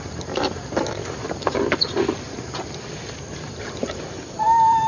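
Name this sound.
monkey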